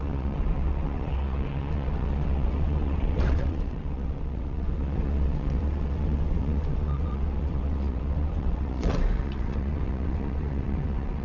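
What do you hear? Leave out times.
Steady engine and road noise of a 1-ton truck driving at expressway speed, heard inside the cab, with a few short knocks from the road.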